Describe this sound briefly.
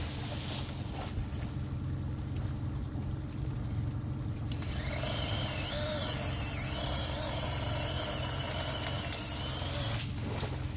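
Cordless chainsaw cutting deadfall limbs, its motor whine rising and falling in runs as it bites into the wood and frees up. Under it is the steady low hum of the jon boat's outboard motor.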